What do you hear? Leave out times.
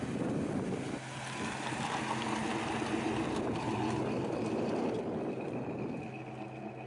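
1970 Pontiac GTO's 400 cubic-inch (6.6-litre) V8 with Edelbrock intake and carb and Flowmaster exhaust, heard as the car drives past.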